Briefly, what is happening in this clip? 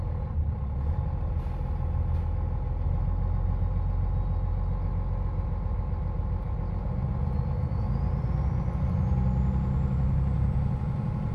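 Scania OmniLink I city bus's engine running under way, heard from inside the passenger cabin as a steady low drone with a faint high whine that rises and falls in pitch.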